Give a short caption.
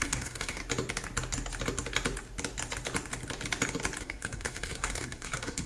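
Typing sound test on a Nuphy Air60 HE low-profile Hall-effect keyboard with Gateron magnetic Jade-series switches.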